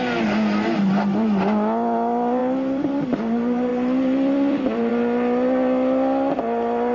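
A Citroën Super 1600 rally car's engine is held at high revs under full acceleration. Its pitch creeps up in each gear and drops briefly at four quick upshifts, about every one and a half seconds.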